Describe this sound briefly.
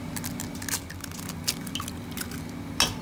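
Hard clinks and knocks of equipment being handled in a noodle workshop: two sharp ones.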